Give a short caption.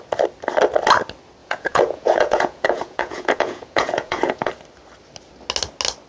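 Fingernails tapping quickly on the lid of a round cosmetic jar, in bursts of rapid taps with short pauses between them.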